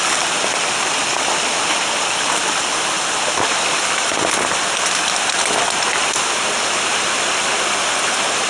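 Steady rushing of a mountain river, with a short run of footsteps crunching on the rocky trail about halfway through.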